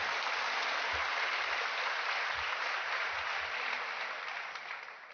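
Lecture-hall audience applauding steadily, fading away in the last second.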